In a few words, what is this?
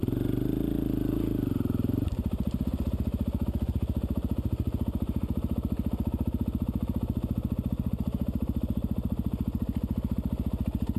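motorcycle engine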